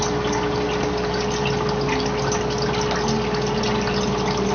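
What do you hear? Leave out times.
Water trickling and dripping in a running home aquarium, a continuous patter of small splashes over a steady hum.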